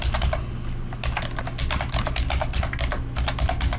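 Typing on a computer keyboard: a quick, uneven run of keystroke clicks as a short phrase is typed, with a brief pause about half a second in.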